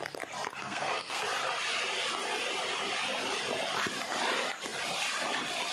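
Water rushing and splashing over rocks in a steady hiss, with a few short sharp sounds in the first second.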